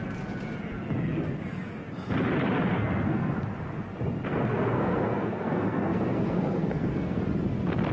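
Artillery explosions on a battle soundtrack: a continuous rumble of blasts, with new heavy blasts about two seconds in, about four seconds in, and about seven and a half seconds in.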